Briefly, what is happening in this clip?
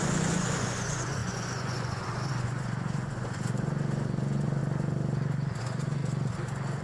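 Go-kart engine running continuously while the kart is driven, loud at the onboard microphone; its note drops briefly a few times and picks up again.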